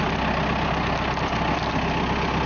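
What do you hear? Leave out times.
Kubota M6060 tractor's four-cylinder diesel engine idling steadily.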